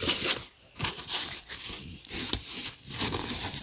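Hands rummaging through a zippered pouch of fidget toys: irregular rustling and crinkling, with a short lull about a second in.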